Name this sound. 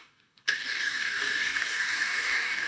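angle grinder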